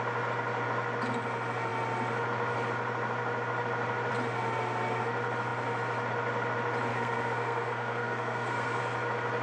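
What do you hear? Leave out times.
13x40 metal lathe running with a steady whine and hum while a bevel is machined on the inside edge of a bushing sleeve.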